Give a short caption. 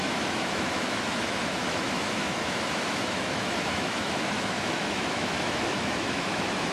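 Union Falls, a tall, wide waterfall, pouring steadily: a constant, even rush of falling water.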